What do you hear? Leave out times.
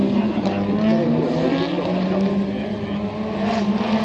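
Two drift cars launch together and run a tandem drift battle.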